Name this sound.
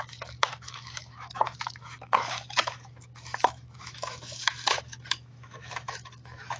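plastic packaging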